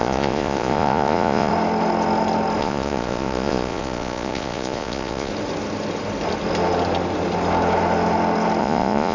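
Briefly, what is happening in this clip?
Weingaertner lathe machining the steel helical rotor of a progressive cavity pump.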